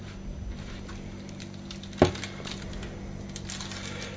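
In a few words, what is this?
baking tray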